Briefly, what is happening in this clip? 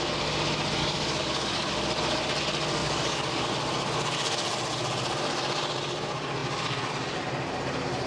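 Diesel locomotives running past, a steady mix of engine noise and wheel and rail sound.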